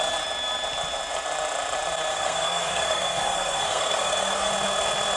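Small handheld electric drill with a gold twist bit running steadily as it drills out the rivet in a die-cast toy car's metal base, one even high-pitched whine.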